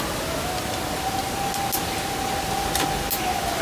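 A few sharp ticks of a Eurasian tree sparrow's beak pecking seed on a wooden bird table, over near silence. A faint steady tone runs in the background, fading away near the end.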